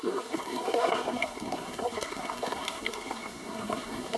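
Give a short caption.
Muffled underwater sloshing and gurgling of moving sea water over a shallow rocky, sandy bottom, heard through a waterproof camera housing, with scattered small clicks.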